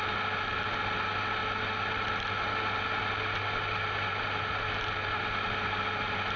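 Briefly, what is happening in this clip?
Motorcycle engine running at cruising speed.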